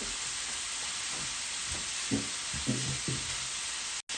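Spoon stirring wet biscuit dough of biscuit mix and buttermilk in a plastic mixing bowl: a soft, continuous stirring sound over a steady hiss.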